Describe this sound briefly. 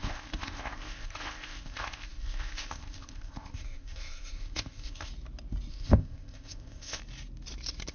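Hands squeezing and crumbling blocks of gym chalk, a continuous dry crunching and crackling as the chalk breaks into powder, with a few louder knocks along the way.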